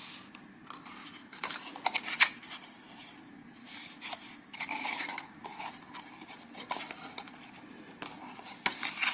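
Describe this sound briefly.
Stiff white paper being folded and creased by hand along its dashed fold lines: irregular crisp crackles and sharp snaps as each fold is bent and pressed, with the sheet rubbing and sliding between the fingers.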